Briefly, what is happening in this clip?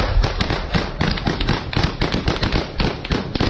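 Close small-arms gunfire in a trench firefight.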